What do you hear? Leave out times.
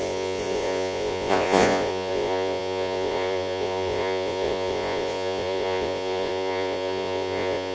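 Steady hum of operating-room equipment, several tones held level.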